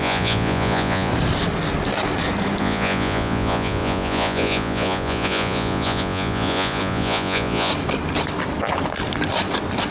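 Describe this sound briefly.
Close-miked biting and chewing of an egg-omelette and onion wrap roll, with many short, sharp crunches scattered throughout.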